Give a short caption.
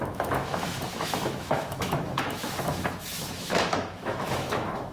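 A large, stiff paper shopping bag rustling and crinkling in irregular bursts as a cardboard gift box is pulled out of it.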